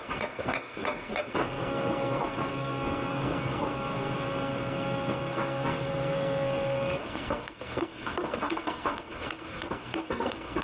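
Sharp hammer taps on tacks and leather, about three a second, in two runs. Between the runs is a steady hum with a held tone, lasting about five seconds.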